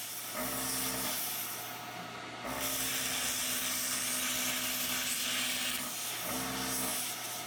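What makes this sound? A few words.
plasma cutter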